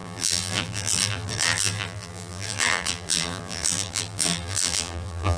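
A ratcheting PVC pipe cutter clicking as it is squeezed down through a silicone heater hose, with a sharp click about every half second.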